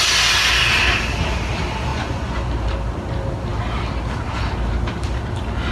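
A hard, long breath on a high-powered sub-ohm vape: a sudden hiss of rushing air that fades away over about a second and a half, followed by a low steady background.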